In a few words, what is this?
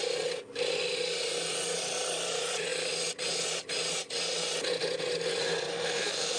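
wood lathe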